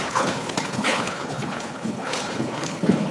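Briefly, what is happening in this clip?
A horse cantering over an arena's sand surface, its hoofbeats coming as a run of soft strokes in an uneven rhythm.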